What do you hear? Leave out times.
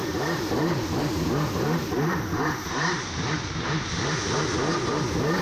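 Jet ski engine running under way, its pitch wavering rapidly up and down over a steady rushing noise.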